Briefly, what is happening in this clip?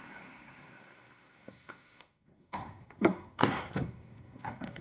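Cordless drill/driver driving a screw back into a plywood cabinet frame, its motor running in two short spells.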